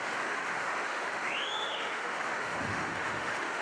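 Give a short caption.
Large audience applauding steadily without a break.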